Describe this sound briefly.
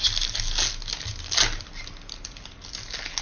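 Foil wrapper of a Bowman University Chrome trading-card pack crinkling and tearing as it is ripped open by hand, in a series of irregular crackles.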